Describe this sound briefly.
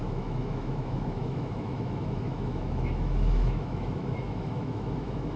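Steady low rumble of background noise.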